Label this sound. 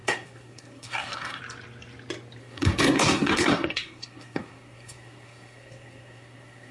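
dishes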